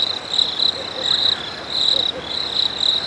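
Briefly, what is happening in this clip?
Crickets chirping: a high, steady, rapidly pulsing chorus.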